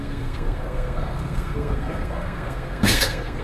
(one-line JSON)
{"title": "Dazhi St., Zhongshan Dist. - walking in the Street", "date": "2014-03-15 18:11:00", "description": "walking in the Street, Traffic Sound\nBinaural recordings", "latitude": "25.08", "longitude": "121.55", "timezone": "Asia/Taipei"}